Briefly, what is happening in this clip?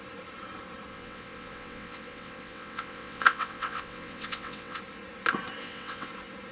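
Hobby knife blade scraping and twisting in a small hole in a plastic model hull, reaming it out to fit a magnet.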